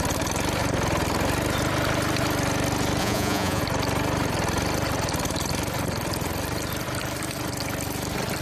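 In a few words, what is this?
water pump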